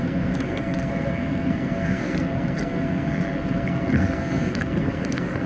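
Scattered small clicks and wet smacks of a person gnawing meat off a baked chicken bone, over a steady low hum. One sharper click comes about four seconds in.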